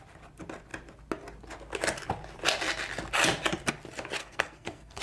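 Small cardboard box of firework fountains being opened by hand: card flaps and a paper insert rustling and scraping, with scattered clicks, busiest in the middle.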